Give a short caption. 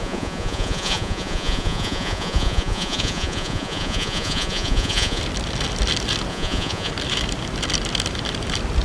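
Clear plastic bag crinkling and rustling as a hand rummages in it, with a few sharp clicks and a faint low wind rumble on the microphone.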